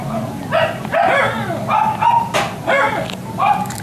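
A dog barking repeatedly: a string of short barks, about half a second apart.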